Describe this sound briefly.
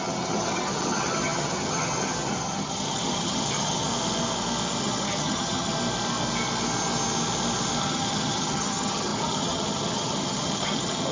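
Corded electric hair clipper running with a steady buzz as it cuts hair down close to the scalp.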